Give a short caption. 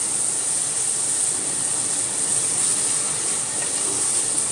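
Spice paste and small puti fish sizzling steadily in a metal pot. A wooden spatula stirring against the pot adds scattered light scrapes and ticks.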